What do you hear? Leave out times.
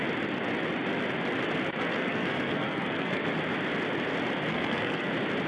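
Steady rushing of shallow river rapids, whitewater churning close around the wading angler.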